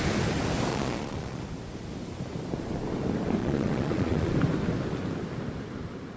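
Ocean surf washing onto a beach, a steady rush that swells twice and fades out near the end.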